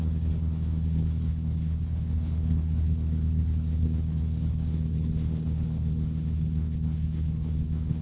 Grass Lake Sanctuary - Nature Trail
Sitting on this nature trail, listening to the sounds of birds and bugs come and go.